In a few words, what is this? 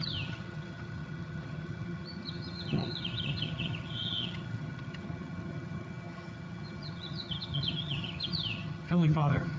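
bird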